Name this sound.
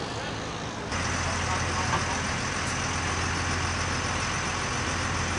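tow truck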